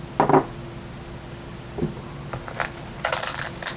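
Gear handled on a wooden tabletop: a short knock about half a second in, then a quick run of crackling clicks near the end as a nylon multi-tool pouch is picked up, ending in one sharp louder click.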